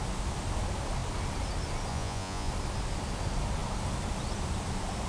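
Steady hiss with a low hum underneath: static from the audio channel of an analog FPV video link as picked up at the ground receiver.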